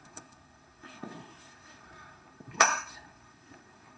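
Metal parts and tools clinking: a few light taps, a short scrape about a second in, then one sharp, ringing metal clink near three seconds in.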